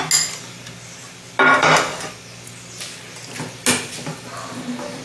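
A few sharp clinks and knocks of kitchenware: a glass baking dish handled on the counter and a metal spoon knocking in a pan of sauce. The loudest is a close pair of knocks about one and a half seconds in.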